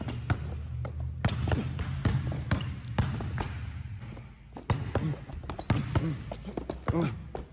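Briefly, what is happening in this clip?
Basketball dribbled hard and fast on a plastic tile court floor: a quick, irregular run of bounces.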